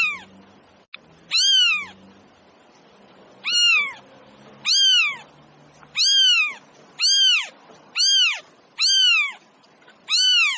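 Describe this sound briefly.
Domestic cat meowing again and again.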